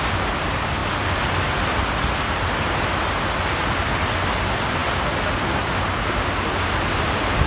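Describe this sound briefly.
Steady wind rumbling on the microphone, with a faint low hum underneath.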